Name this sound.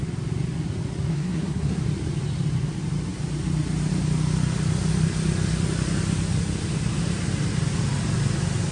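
engine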